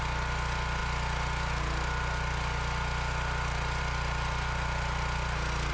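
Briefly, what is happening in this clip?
Small single-cylinder petrol engine of a hydraulic log splitter running steadily at a constant speed, its note changing slightly a few times.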